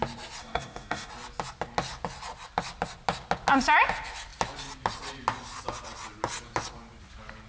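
Chalk writing on a blackboard: a quick run of short taps and scratches that stops about six and a half seconds in.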